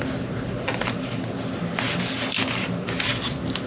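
Packaging of a tempered-glass screen protector pack being handled and opened by hand: light rustling with a few small clicks and taps, the sharpest about two and a half seconds in.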